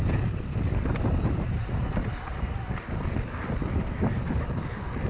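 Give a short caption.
Wind buffeting the camera microphone over the steady rumble of a Mondraker Dusk RR mountain bike's tyres rolling fast over a gravel dirt trail, with occasional clicks from the bike.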